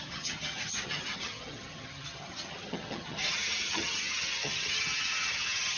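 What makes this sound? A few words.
electric drill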